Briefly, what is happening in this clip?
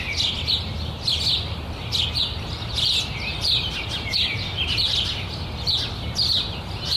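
Birdsong.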